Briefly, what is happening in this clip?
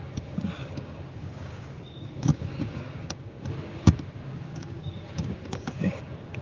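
Scattered light clicks and taps over a faint steady hiss.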